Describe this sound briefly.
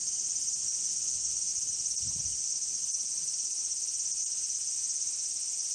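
A chorus of summer cicadas buzzing steadily at a high pitch.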